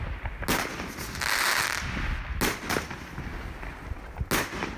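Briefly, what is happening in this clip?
Consumer fireworks battery (Jorge JW407 "The Legend") firing shots that burst overhead.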